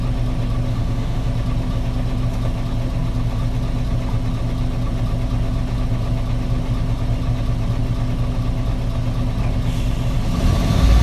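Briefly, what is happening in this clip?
Diesel engine of a 2008 PDG-RA273KAN low-floor city bus idling steadily.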